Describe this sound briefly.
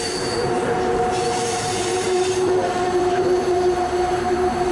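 Amtrak passenger coaches rolling slowly past on a curving track, their wheels squealing in several steady, high-pitched held tones over the rolling rumble.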